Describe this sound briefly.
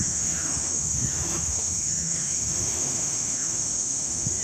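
Outdoor nature ambience.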